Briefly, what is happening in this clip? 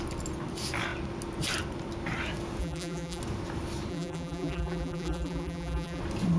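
Two small dogs play-fighting.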